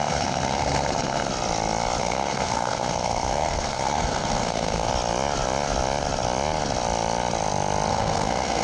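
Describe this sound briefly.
80cc two-stroke motorized-bicycle engine running under way, its pitch rising and falling as the throttle changes.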